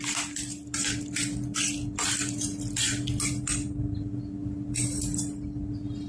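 Two metal spoons scraping and clinking against a stainless steel pan as minced pork with seasonings and toasted rice powder is stirred together, about two to three strokes a second. The stirring stops about four seconds in, with one more clink about a second later.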